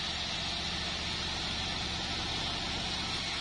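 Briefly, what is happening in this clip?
Band sawmill running steadily as joar wood is sawn: a low, even drone from the machine's drive under a constant high hiss from the running blade.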